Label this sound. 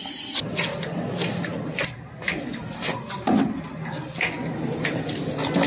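tap water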